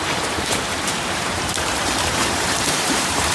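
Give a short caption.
Steady wash of pool water and wind on the microphone, with light splashing from a swimmer's freestyle strokes and a few faint scattered ticks.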